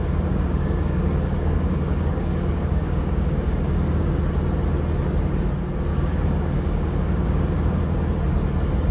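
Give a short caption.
Steady drone of ship's engine-room machinery running, with a constant low hum and no change in pitch.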